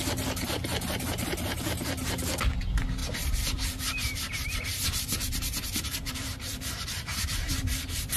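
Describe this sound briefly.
Wet sanding a primed steel body panel with 320-grit paper on a soft pad and soapy water.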